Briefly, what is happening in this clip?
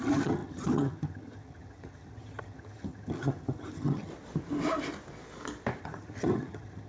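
A baby handling a cardboard box and a flat case on carpet: irregular knocks, scrapes and rustles.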